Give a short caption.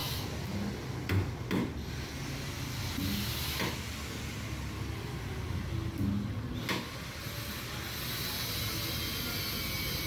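Slide-hammer dent puller knocking as it pulls a dent out of an auto-rickshaw's rear body panel.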